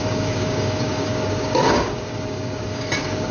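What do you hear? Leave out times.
Chicken and tomato-spice sauce sizzling steadily in a cooking pot. A wooden spoon knocks against the pot several times. A steady hum runs underneath.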